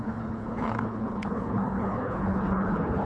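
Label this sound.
hum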